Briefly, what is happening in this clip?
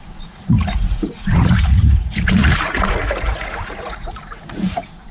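Rowing a small plastic rowboat with wooden oars: the oar blades splash and pull through the water and the oars knock in their oarlocks.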